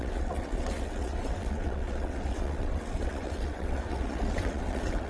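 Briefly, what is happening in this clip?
Vehicle driving along a rough gravel track, heard from inside the cab: a steady low rumble of engine and tyres on stones, with occasional knocks and rattles from the bumps.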